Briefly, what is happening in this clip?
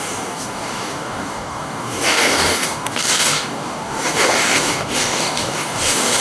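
Close breathing and sniffing at the microphone: a faint steady hiss.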